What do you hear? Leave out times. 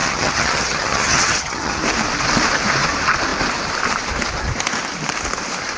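Mountain bike riding over a loose, rocky trail.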